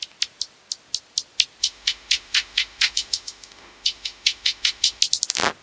Utena, Lithuania, bats echolocating
bats echolocating in the park of the town
18 April 2019, 22:10